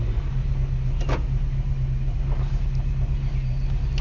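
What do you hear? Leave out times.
Holden HK's engine and exhaust running under way, heard from inside the cabin.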